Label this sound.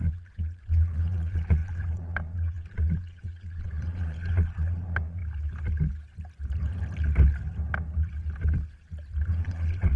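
rowboat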